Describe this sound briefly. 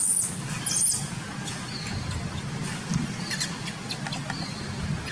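Newborn long-tailed macaque giving short, very high-pitched squeals in little clusters.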